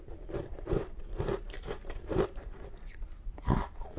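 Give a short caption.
Close-up crunching and chewing of a compacted green powder eaten off a spoon.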